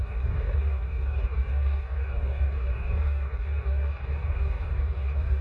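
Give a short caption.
Wind buffeting the microphone of a camera on a moving bicycle: a loud, steady low rumble that does not let up.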